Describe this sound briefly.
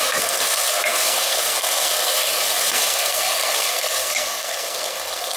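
Skin-on potato chunks sizzling in hot oil in a pressure cooker while a steel spoon stirs them, clinking against the pot now and then.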